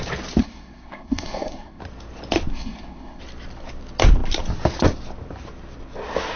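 Shrink-wrap plastic on a trading card box being slit with a utility knife and torn away, scratchy crinkling and tearing, with two sharp knocks a little under a second apart past the middle as the cardboard box is handled.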